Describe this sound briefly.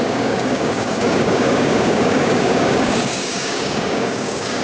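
Form-fill-seal packaging machine with a thermal transfer date coder running: loud, steady machine noise.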